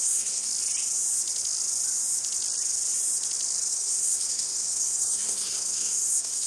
Hunua Ranges, New Zealand - Rosella & Cicadas
7 September 2008, ~10:00